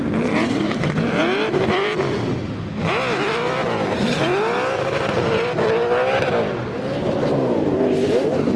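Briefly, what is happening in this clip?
Two drift cars sliding in tandem, one of them a Nissan S13 with a 750 hp turbocharged LS V8: the engines rev up and down over and over as the throttle is worked. Under the engines runs a constant hiss of spinning, smoking tyres.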